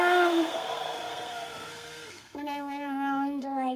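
A young child's voice making long, held vowel sounds, like a drawn-out "ummm" while thinking of an answer: one at the start and a longer one in the second half, with a faint steady hum between them.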